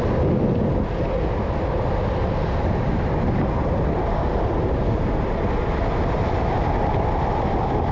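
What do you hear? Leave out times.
Wind rushing over a helmet-mounted microphone at downhill speed, over the steady rumble of skateboard wheels rolling on a concrete road.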